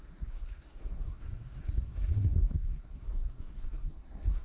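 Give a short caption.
Insects trilling in quick, even pulses, with short pauses between bursts, over a loud, uneven low rumble of wind buffeting the microphone.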